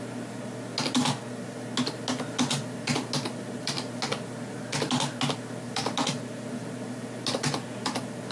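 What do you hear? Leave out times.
Typing on a computer keyboard.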